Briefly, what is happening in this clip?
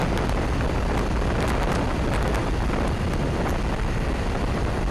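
Motorcycle riding at speed: heavy wind rushing over the microphone, with the engine running steadily underneath.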